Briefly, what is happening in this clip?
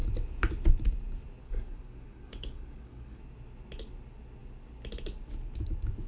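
Computer keyboard typing.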